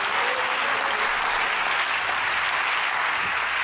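Congregation applauding steadily, a sustained round of clapping.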